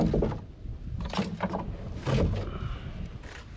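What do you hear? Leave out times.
Sticks and branches of firewood knocking and clattering as they are laid and dropped into a Nova Craft canoe's hull, in irregular thunks with rustling of twigs between them.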